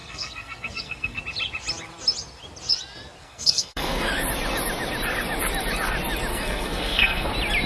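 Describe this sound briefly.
Forest ambience of birds calling and chirping over a steady background hiss.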